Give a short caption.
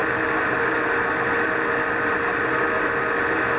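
Monarch 10EE lathe's AC motor, run by a Huanyang GT variable frequency drive, spinning up and running steadily.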